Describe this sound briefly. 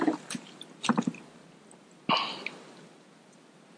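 Hands working a bucket and a landing net in shallow, muddy pond water: a handful of short splashes and sloshes with quiet gaps between them.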